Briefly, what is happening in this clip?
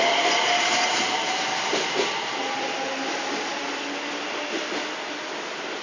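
JR West 321-series electric multiple unit pulling away and accelerating. The whine of its inverter-driven traction motors rises in pitch in several glides.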